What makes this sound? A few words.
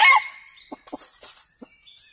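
rooster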